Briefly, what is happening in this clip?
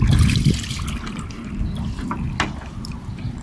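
Shallow water trickling through grass, with scattered drips and small splashes.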